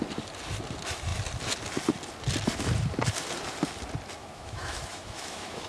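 Irregular soft clicks and knocks, about one or two a second, over a low rumble of wind on the microphone.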